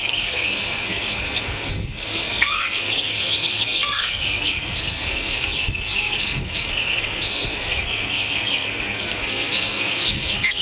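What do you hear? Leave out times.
Ospreys calling at the nest: a continuous run of rapid, high chirps, with a few short downward-sliding calls scattered through, over a steady low rumble.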